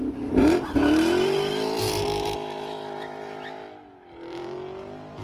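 Car engine revved sharply three times in quick succession, then the engine note falls away and fades over a few seconds, rising and falling once more near the end.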